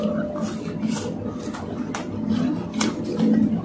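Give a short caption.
A man chewing a fried aloo samosa close to the microphone.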